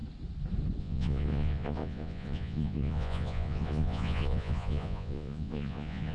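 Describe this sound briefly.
Water splashing and dripping around a paddled kayak, in short irregular bursts, over a steady low rumble of wind on the microphone.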